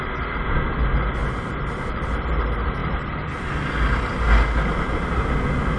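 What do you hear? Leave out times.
Honda CBF 125's single-cylinder four-stroke engine running steadily under way, with wind and road noise.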